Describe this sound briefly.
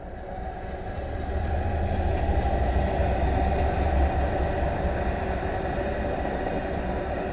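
A string of BNSF diesel locomotives, 28 units running light with no cars, rolls past.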